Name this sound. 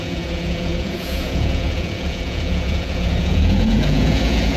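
dump truck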